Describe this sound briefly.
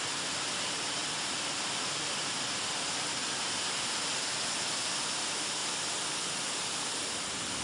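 Plastic bottle washing and recycling line machinery running.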